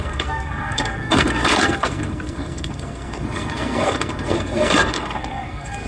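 Purple yam tubers knocking and scraping against the metal pan of a dial scale as they are handled and lifted off, with the loudest clatter about one and a half seconds in and another near the end. A rooster crows meanwhile.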